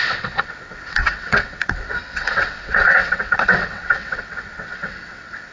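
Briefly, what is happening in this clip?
Ice hockey on the rink: skate blades scraping across the ice in short rushes.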